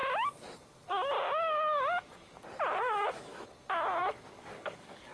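Newborn puppy crying in four short, wavering squeals, about one a second, while the mother dog licks it.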